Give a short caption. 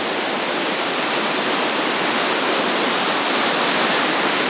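Ocean surf washing onto a beach.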